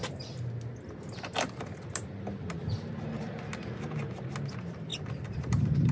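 Scattered light clicks and taps from handling plastic car trim parts and tools, with a brief low rumble about five and a half seconds in that is the loudest moment.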